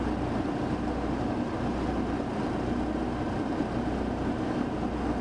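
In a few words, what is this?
vacuum truck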